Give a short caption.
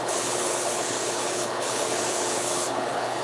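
A hose-fed spray gun hisses steadily as finish is sprayed onto the wood, the hiss changing over and over as the trigger is worked.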